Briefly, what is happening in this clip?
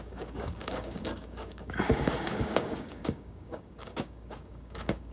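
Plastic comic-book bags rustling and crinkling as bagged-and-boarded comics are lifted out of a cardboard comic box and slid back, in irregular short bursts with small knocks between them.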